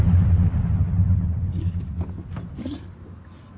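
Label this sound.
whoosh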